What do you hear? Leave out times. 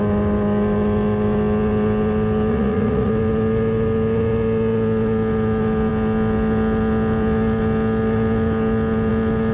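Kawasaki ZX10R's inline-four engine through an SC Project exhaust, held at steady high revs while riding.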